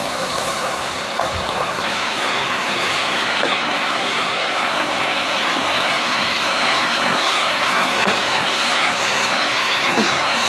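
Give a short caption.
Pierogi deep-frying in hot oil: a crackling sizzle that starts as they go into the pot and grows steadily louder as the oil bubbles up around them, with a few sharper pops.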